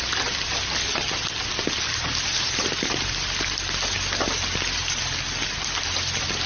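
Light rain on a window pane: a steady hiss with scattered ticks of single drops striking the glass, and a sharper tap about one and a half seconds in and again near the end.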